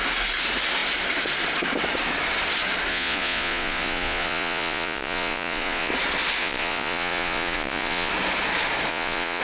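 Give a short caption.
Road noise of a moving Chevrolet Cobalt taxi.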